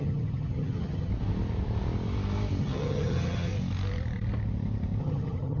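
ATV (quad bike) engine running with a steady low drone.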